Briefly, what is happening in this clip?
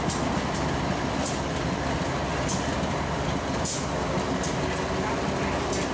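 Covered hopper cars of a freight grain train rolling past at steady speed: continuous wheel-on-rail rumble with frequent sharp clicks.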